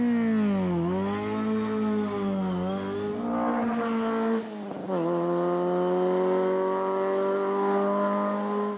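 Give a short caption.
Ford Escort Mk1 RS2000 race car engine.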